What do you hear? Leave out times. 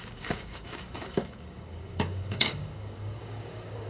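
Scissors cutting through a sheet of plastic bubble wrap, with a steady crinkling of the wrap.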